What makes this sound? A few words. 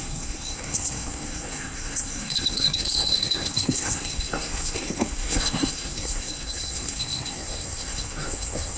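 insects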